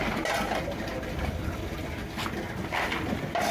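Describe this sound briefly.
A tethered goat's hooves knocking and scuffing on a concrete floor as it moves around its post and rears up, with a few sharp knocks spread over a low rumble.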